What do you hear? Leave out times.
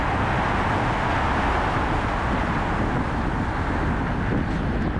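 A car driving.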